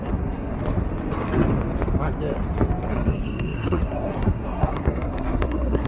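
Footsteps on a concrete sidewalk as someone walks, over a steady city traffic rumble and indistinct voices. A thin high steady tone sounds for about a second and a half around the middle.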